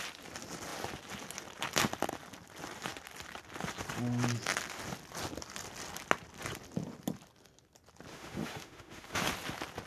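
Plastic bubble wrap crinkling and rustling as it is handled and pulled open, with many sharp crackles and a short lull about seven and a half seconds in.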